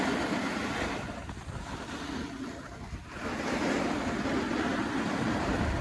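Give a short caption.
Wind rushing over the microphone during a fast run down a groomed ski slope, with the hiss and scrape of edges carving the snow.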